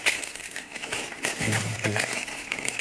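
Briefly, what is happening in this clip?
Clear plastic bag crinkling as it is handled and pulled over a tray of dried henna leaves.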